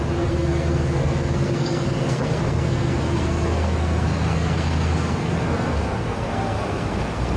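Boat engine idling, a steady low drone with a hum over it.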